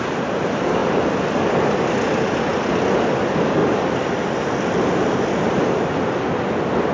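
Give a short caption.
A JR West KiHa 189 series diesel express train passing on elevated track, a steady rumble and rush of engines and wheels on rail.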